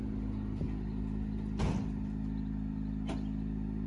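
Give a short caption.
The 2017 Acura NSX's twin-turbo 3.5-litre V6, modified with downpipes, idling steadily.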